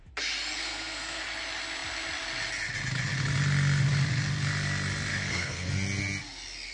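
Cordless angle grinder starting abruptly and grinding through the steel shell of a spark plug held in a vise. Its note deepens and strengthens partway through as the disc bites harder. Near the end it is switched off and winds down.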